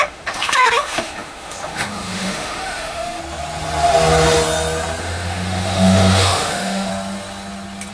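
Clattering knocks and clicks as a CRT TV circuit board is handled and turned over on the bench, followed by a low humming drone that swells twice and then fades.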